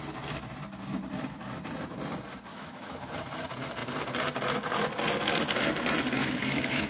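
Model train running: the custom-painted Bachmann Thomas tank engine, converted from a Bachmann Billy, runs along the track pulling its coaches, with its small electric motor whirring and its wheels running on the rails. The sound grows louder from about halfway through as the train passes close by.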